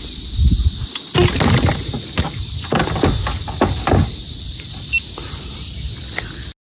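A crappie being lifted from the water and swung into a boat: a quick run of sharp knocks and slaps, about eight over three seconds, as the fish is landed and handled, then a few lighter taps.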